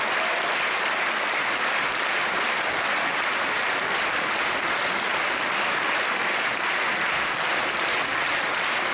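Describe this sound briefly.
Large theatre audience applauding steadily, a dense, even sound of many hands clapping.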